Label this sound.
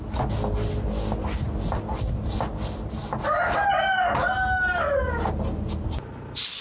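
rooster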